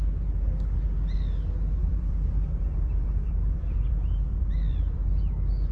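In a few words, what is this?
bird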